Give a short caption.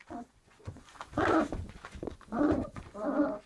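Great Dane puppies about two weeks old whimpering and whining in a string of short pitched cries.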